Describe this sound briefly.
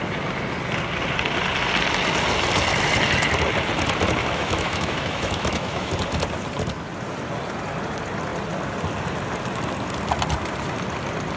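Gauge 1 model trains running on the track.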